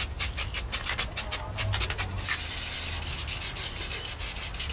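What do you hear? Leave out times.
Aerosol spray paint can.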